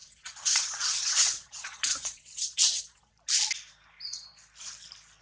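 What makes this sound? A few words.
leaves rustling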